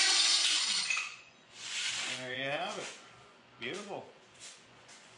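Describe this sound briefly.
Makita cordless circular saw running with a steady whine as it crosscuts across the wooden toboggan slats, its pitch sagging a little under load now and then.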